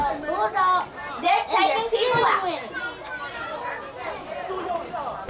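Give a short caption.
Overlapping, unintelligible children's chatter and calls at a youth football game.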